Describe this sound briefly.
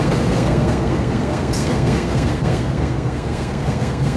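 New York City Subway R62A train arriving on the 1 line's elevated tracks, growing louder as it approaches and passes close by. Its wheels clatter over the rail joints.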